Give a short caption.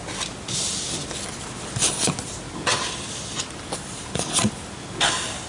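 Oracle cards being handled: faint rustles and light clicks as cards are drawn from the deck and laid down on a cloth mat, in several separate touches.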